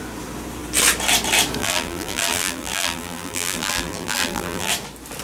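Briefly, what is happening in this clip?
Camera shutters clicking repeatedly, singly and in quick runs of two or three, over a low room hum.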